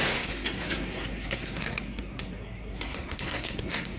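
Clear plastic bag of raw peanuts crinkling and rustling as it is handled over a soup pot: an irregular run of small crackles, a little louder at the start.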